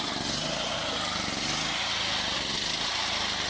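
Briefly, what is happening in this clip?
Small portable generator engine running steadily.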